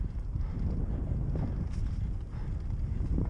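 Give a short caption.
Wind rushing over the microphone at speed, with a downhill mountain bike (Norco Aurum) knocking and rattling as its tyres run over roots and rocks on the trail.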